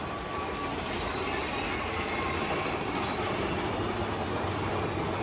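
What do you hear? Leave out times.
Big Thunder Mountain Railroad mine-train roller coaster running on its track.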